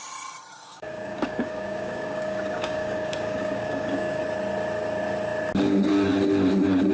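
A band saw cutting through a pine board, then after a brief break a benchtop hollow-chisel mortiser's motor running steadily. It grows louder about five seconds in as the chisel bites into the wood.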